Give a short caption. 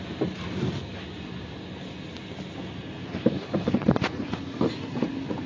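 Screwdriver working against the plastic base of a twin-tub washing machine, with the base being handled: irregular clicks, knocks and rattles.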